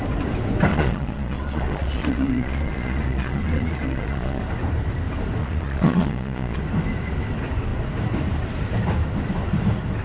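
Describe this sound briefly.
Electric commuter train running on its line, heard from inside the driver's cab: a steady low rumble with a few short clacks as the wheels pass over rail joints.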